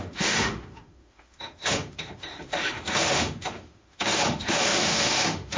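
Impact wrench hammering in six short bursts, the longest a little over a second, as it drives home the bolts of the engine carrier.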